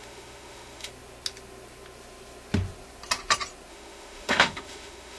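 Small metal parts and hand tools being handled on a workbench: scattered light clicks, then a few louder knocks and clatters in the middle of the stretch, over a faint steady hum.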